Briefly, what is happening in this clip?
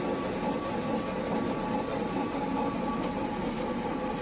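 Small flat-die feed pellet mill running steadily under load, driven by an electric motor and chain drive, as pellets drop out onto a belt conveyor. A continuous mechanical rattle with two steady high whining tones over it.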